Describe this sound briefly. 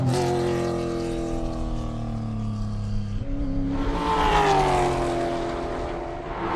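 Race car's 5.0-litre Coyote V8 running hard on track, its note rising and falling through the gears, with a couple of sharp cracks around the gear changes. It comes loudest in two stretches.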